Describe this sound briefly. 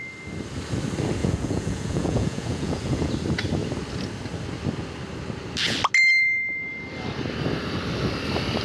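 Wind buffeting the microphone of a phone on a moving bicycle: a steady low rushing rumble.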